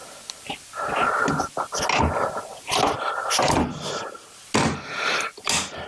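Metal clunks, clicks and scraping from a detachable backrest being guided onto the docking points of a Harley-Davidson Dyna Switchback and snapped into place. There are several sharp knocks, and the loudest come in the second half.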